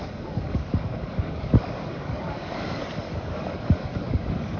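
Sea water rushing and splashing along the hull of a Scorpio 72 sailing yacht moving fast under sail, with wind on the microphone and a few sharp low thumps.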